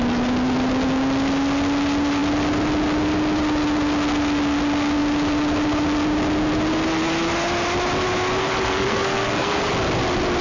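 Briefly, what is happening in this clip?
A motorsport vehicle's engine held at sustained high revs at racing speed on a circuit, very loud.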